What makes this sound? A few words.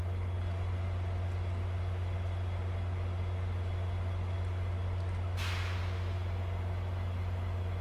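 diesel locomotive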